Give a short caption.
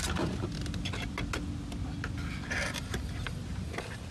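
Plastic seat-side trim panel being handled and pushed into place by hand, with scattered light clicks and knocks as its tabs seat.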